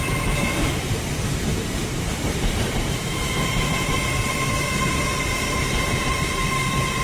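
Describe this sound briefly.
TransPennine Express Class 802 train running into the station.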